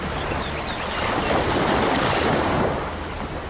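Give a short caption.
Sea waves washing onto a shore, a rushing hiss that swells and falls back in about four surges.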